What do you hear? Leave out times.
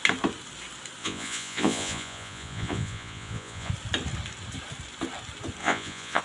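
Bitter gourd and egg sizzling in a metal pan on a gas stove, with a steady hiss. A utensil stirring the pan adds irregular clicks and scrapes against the metal.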